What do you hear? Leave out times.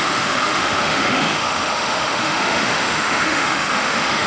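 JU-01 motorcycle turbine engine running steadily with a loud rushing noise and a thin high whine.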